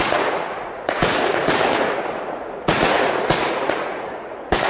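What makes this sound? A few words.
firework battery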